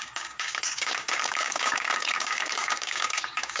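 A small crowd clapping: a few scattered claps at first, quickly filling into steady applause that thins out near the end.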